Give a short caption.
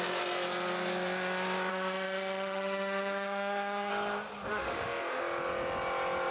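Škoda 120 LS race car's rear-mounted four-cylinder engine at full throttle up a hill climb, its pitch climbing steadily in each gear and dropping at every upshift, several times over.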